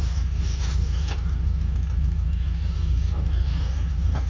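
Truck engine idling: a steady low rumble at an even level, with a few faint knocks and rustles of gear over it.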